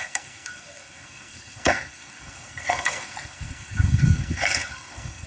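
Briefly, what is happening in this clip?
A hoe chopping and raking through a pile of pulled weeds and grass: about six irregular strikes of the blade on soil and stems.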